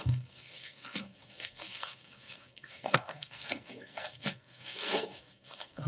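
Plastic bubble wrap crinkling and crackling in irregular snaps as hands pull it open and peel it off a hard sunglasses case.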